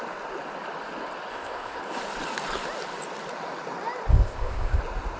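Steady rush of flowing river water, with low thumps and rumbles on the camera microphone starting about four seconds in.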